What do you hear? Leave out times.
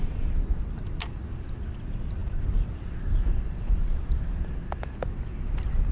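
Wind buffeting the microphone, a steady uneven low rumble, with a few light sharp clicks from gear on the kayak.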